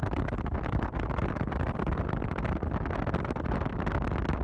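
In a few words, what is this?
car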